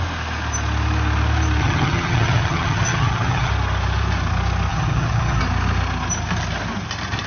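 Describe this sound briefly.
New Holland TS90 tractor's diesel engine running hard under load while the tractor pushes and rips stony ground.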